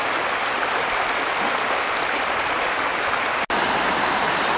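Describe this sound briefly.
Flowing water rushing steadily, with no drips or splashes standing out.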